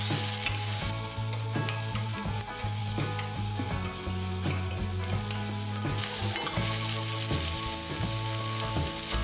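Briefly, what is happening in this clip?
Sliced carrots, capsicum, onion and mushrooms sizzling in oil in a stainless steel kadai, stirred and tossed with a metal ladle that clicks and scrapes against the pan.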